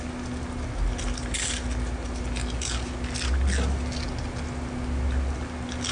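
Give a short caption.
Yorkshire terrier chewing and crunching pieces of homemade dried pollack treat, with scattered sharp clicks of teeth and snapping bits.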